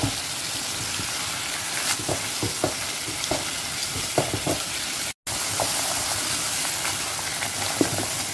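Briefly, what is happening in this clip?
Water at a rolling boil in a pan, bubbling steadily, with hakka noodles splashing about in it.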